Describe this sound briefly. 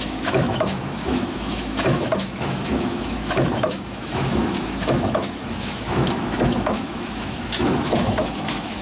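Cabinet-hinge-making machines running.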